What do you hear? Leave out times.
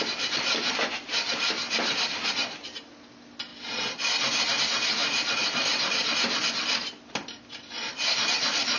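Hand hacksaw cutting a groove into soft firebrick, rapid back-and-forth rasping strokes.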